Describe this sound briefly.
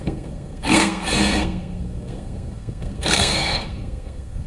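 A handheld power tool spinning bolts out in short bursts, about eight pulls on the trigger with pauses between, as the bolts come off during an engine teardown.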